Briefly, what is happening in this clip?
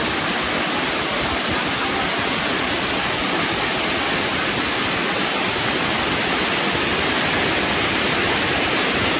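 Steady rush of flowing water, a continuous even hiss with no breaks or changes.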